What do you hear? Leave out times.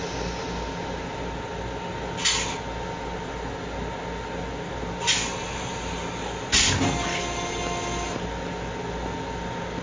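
Steady electrical hum of an M7 electric railcar heard inside its small restroom, broken by occasional sharp knocks and a few short hissing swooshes that fade away.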